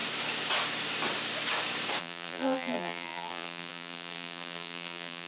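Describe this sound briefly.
Food frying in a skillet on an electric stove: a steady sizzling hiss, with a few sharp clicks now and then.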